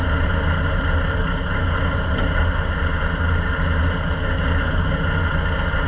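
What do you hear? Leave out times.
Ministock speedway race car engine idling steadily.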